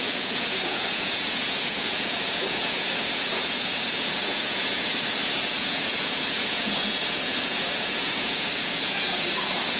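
Compressed-air spray gun hissing steadily as it mists chemical solution onto the pot during hydrochrome spray chroming.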